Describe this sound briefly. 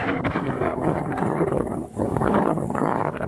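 Wind blowing hard across the microphone, rising and falling in gusts.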